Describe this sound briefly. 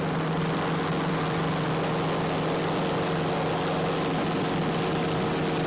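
Powered parachute engine and propeller running steadily in cruise flight, a loud, unchanging drone with a rushing hiss over it.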